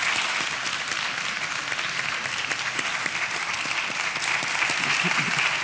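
A large audience applauding steadily, with a few sharper single claps standing out near the start.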